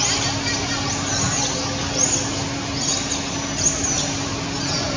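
Baby macaque giving short, high-pitched squeaky cries, each rising and falling, repeated about every half second to second, over a steady faint low hum.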